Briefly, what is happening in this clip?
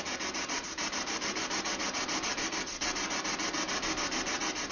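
Handheld spirit box sweeping through radio frequencies.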